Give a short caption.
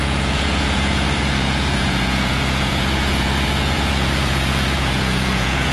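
Powertrac Euro 60 tractor's diesel engine running steadily under heavy load as it drags a disc harrow through loose soil.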